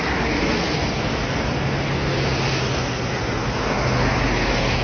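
Road traffic: cars driving past on a multi-lane road, a steady rush of tyres and engines with a low engine hum underneath.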